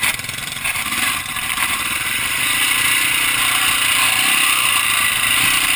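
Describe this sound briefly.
Off-road motorcycle engine running under load on a rocky singletrack climb.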